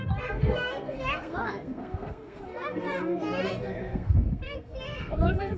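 A group of children and adults talking and exclaiming over one another, with high excited children's voices.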